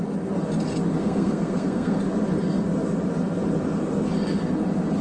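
Gas forge burning steadily, a continuous low rushing noise.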